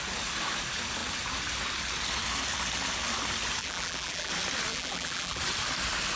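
Small garden waterfall splashing over rocks into a pond: a steady rush of falling water that grows slightly louder.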